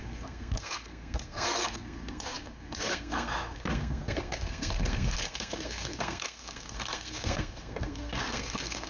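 Cardboard trading-card boxes being handled: sliding and rubbing against each other with scattered knocks, and a short rasping scrape about one and a half seconds in.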